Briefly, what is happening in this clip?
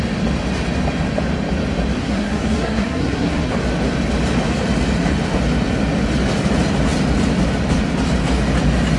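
Freight train of covered hopper cars rolling past: a steady rumble of steel wheels on rail with clickety-clack as the wheels cross the rail joints.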